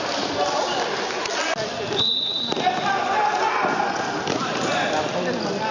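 Basketball game in a sports hall: a ball bouncing on the court and players and spectators calling out, echoing in the hall. A brief, steady, high whistle sounds about two seconds in.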